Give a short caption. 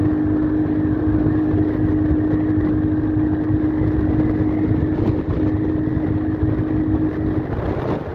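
Vento Lithium 190cc motorcycle engine running at a steady pitch while riding, under a heavy rush of wind noise.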